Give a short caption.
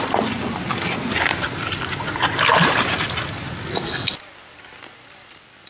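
Water splashing and lapping as monkeys swim.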